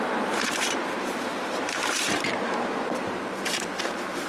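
A few short clicks and scrapes of plastic glove box parts being handled and fitted, over a steady background hiss.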